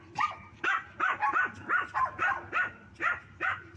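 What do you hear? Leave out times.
Small dogs barking.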